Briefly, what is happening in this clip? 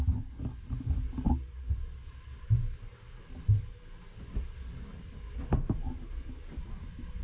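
Handling noise from a camera being moved around.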